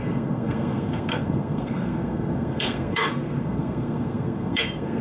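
A spoon clinking against a cooking pot as a pot of beans is stirred on the stove: about five short, sharp clinks, the loudest a little past halfway, over a steady low background hum.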